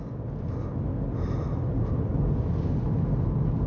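Car cabin noise while driving: a steady low rumble of engine and tyres on a wet road, slowly growing louder.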